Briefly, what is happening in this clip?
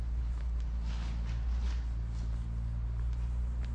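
Steady low rumble throughout, with faint footsteps of a person walking on a tarmac path.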